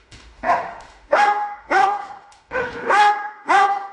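A springer spaniel gives about five short pitched barks, each sliding up into a held note, under a second apart, "talking" back in answer to its owner's prompting.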